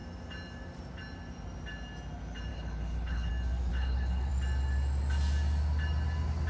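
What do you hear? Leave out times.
EMD F59PHR diesel locomotive drawing a passenger train into a station.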